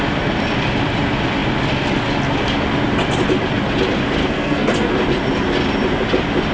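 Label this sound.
diesel locomotive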